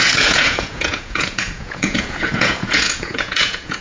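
Plastic Lego bricks being handled: a rattling clatter about a second long at the start, then a run of small clicks and rattles as pieces are picked up and fitted.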